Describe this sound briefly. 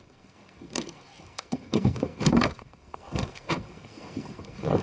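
Irregular splashes and knocks as a hooked bass is played beside a fishing kayak and landed with a net: water splashing and the net and rod bumping against the kayak.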